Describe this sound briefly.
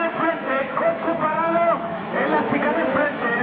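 Several radio-controlled Mini Cooper 4WD race cars with small petrol two-stroke engines revving and easing off as they lap, their whining pitch rising and falling and overlapping.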